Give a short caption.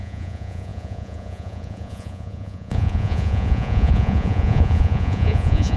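Cab interior of a truck-based motorhome driving on a gravel road.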